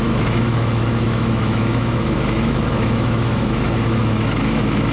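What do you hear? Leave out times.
Cub Cadet XT1 ST54 riding lawn mower running steadily while mowing tall grass and weeds, the engine's hum and the cutting deck's noise holding level throughout.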